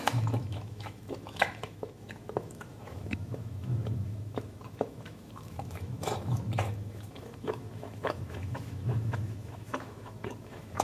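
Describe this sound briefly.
A person eating: chewing and biting food, with many short wet and crunchy clicks in quick, uneven succession.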